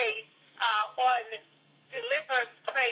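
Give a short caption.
A person speaking over a telephone line, continuously, the voice thin and narrow.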